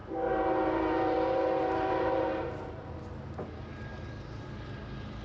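Diesel locomotive air horn sounding one long blast of about two and a half seconds from a train approaching out of sight, over a steady low rumble.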